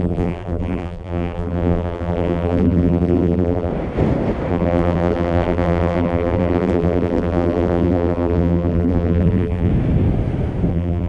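Loud, steady wind buffeting the microphone of a mountain biker riding on a dirt trail, mixed with the rumble of the bike over the ground and a few rattles in the first couple of seconds.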